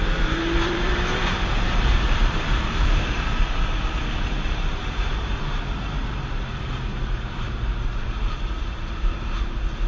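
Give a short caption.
Porsche 997 Carrera S's 3.8-litre flat-six heard from inside the cabin while driving, over steady tyre and road rumble.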